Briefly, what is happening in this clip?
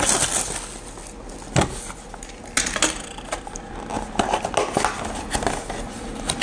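Plastic shrink-wrap crinkling and cardboard rustling as a 2020 Topps Archives Signature Series card box is unwrapped and opened by hand.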